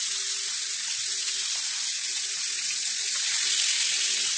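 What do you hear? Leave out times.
Crab curry frying in a nonstick wok, a steady sizzle throughout.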